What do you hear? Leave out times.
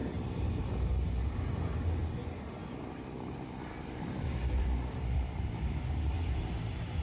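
Aircraft noise at an airshow: a loud, uneven low rumble that swells and fades.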